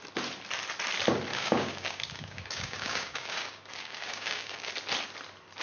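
Irregular crinkling and rustling of a plastic zip bag holding a power cable as it is handled and laid down, with a sharp tap near the end.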